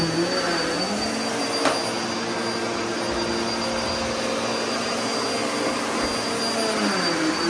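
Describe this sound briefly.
Upright vacuum cleaner running on carpet, its motor pitch dipping and rising over and over as it is pushed back and forth, over a steady high whine. A few sharp knocks.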